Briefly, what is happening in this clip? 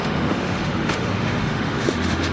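Steady street traffic noise with a low engine hum. A few short, sharp knocks of a knife on a wooden cutting board come through.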